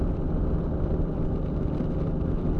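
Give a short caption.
Weight-shift microlight trike's engine and propeller running steadily in cruising flight, a constant drone with no change in pitch.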